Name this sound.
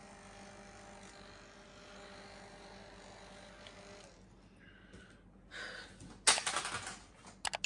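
handheld fan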